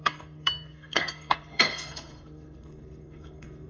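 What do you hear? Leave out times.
Dishes and utensils clinking against plates at a meal table.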